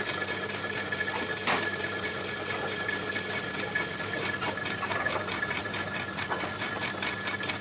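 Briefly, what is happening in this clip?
Metal lathe running while a boring bar cuts inside the bore of a cast rotavator hub.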